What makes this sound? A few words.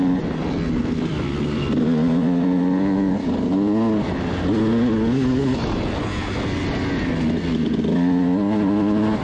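dirt bike engine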